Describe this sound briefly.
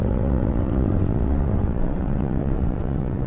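Honda CB150 motorcycle's single-cylinder engine running steadily while riding, under a haze of wind and road noise.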